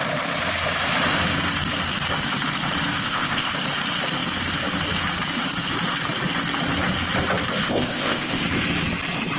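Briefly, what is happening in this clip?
Diesel engines of a hydraulic excavator and a dump truck running steadily, while buckets of river stones and sand pour into the truck bed. The falling rock gives a continuous noisy rush over the engine sound.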